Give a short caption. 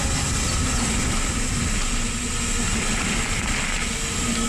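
Mountain bike rolling downhill on a dirt and gravel trail: steady rumble of knobby tyres on the ground and wind on the microphone, with scattered clicks and rattles from the bike and loose stones.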